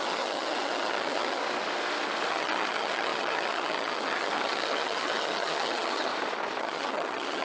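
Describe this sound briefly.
Motorcycle riding at a steady speed: a constant engine drone under a heavy rush of wind on the microphone.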